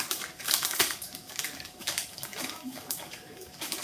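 Thin plastic food packaging, a clear film and plastic tray, crinkling as it is handled and pulled open, in quick irregular crackles.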